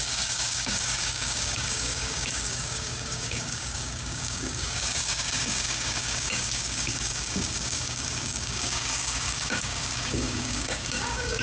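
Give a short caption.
Bajiye fritters deep-frying in hot oil in a steel pot: a steady sizzle that swells several times as fresh batter goes in. Scattered sharp clicks come from the metal spoon against the pot.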